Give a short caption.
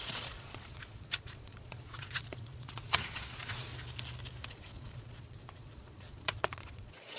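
Packing paper crumpled and torn by hand, being prepared as tinder for a fire.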